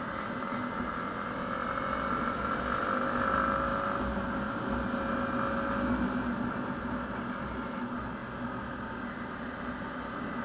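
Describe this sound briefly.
Motorcycle engine running under way, its pitch rising and falling with the throttle.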